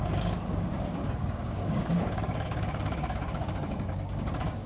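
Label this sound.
tractor engine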